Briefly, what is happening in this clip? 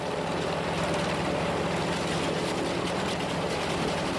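Propeller aircraft engine drone in flight, steady and dense.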